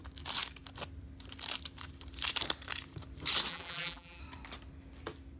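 Paper wrapper of a Donruss baseball card pack being torn open and crumpled by hand. It comes in several short crinkling bursts that die down about four seconds in.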